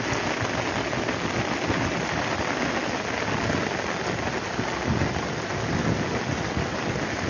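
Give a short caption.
Steady rain falling on a pond's surface and the grass around it, a dense even hiss with scattered low thuds.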